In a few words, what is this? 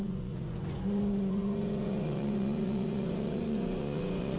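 car engine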